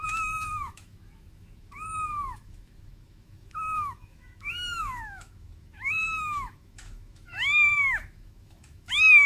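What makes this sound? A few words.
kitten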